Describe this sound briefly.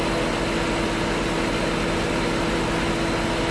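Scania R truck's diesel engine running steadily with the power take-off driving the hydraulic pump while the truck-mounted loader crane is raised and extended, a continuous hum with a steady whine.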